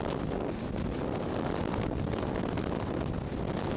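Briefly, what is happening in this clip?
Loud, steady wind rush on the microphone of a camera mounted on a motorless RC slope glider in flight: air streaming over the airframe and buffeting the mic, with no engine tone.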